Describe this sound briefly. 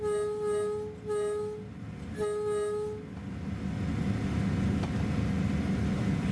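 Train horn sounding a series of blasts over the steady rumble of the train running on the rails.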